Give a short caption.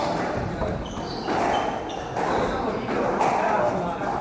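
Squash ball struck by rackets and hitting the court walls during a rally.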